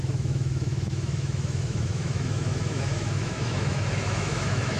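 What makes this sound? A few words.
vehicle engine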